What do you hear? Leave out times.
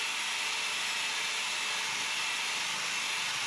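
Cordless drill driving screws into a wooden rabbit hutch to fit a metal door latch, in short irregular bursts with wooden knocks and clicks.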